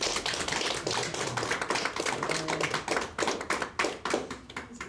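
Small group of people applauding with a dense patter of hand claps that thins out and stops near the end.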